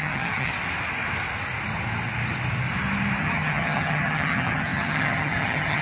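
Steady traffic on a highway: cars passing, a continuous hiss of tyres with a low engine hum, a little louder from about halfway through.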